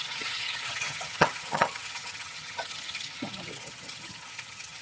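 Frozen peas and diced carrots sizzling in hot oil in a frying pan, a steady hiss that slowly eases as the oil settles. Two sharp clicks or pops come about one and a half seconds in, typical of wet frozen peas spitting in the oil.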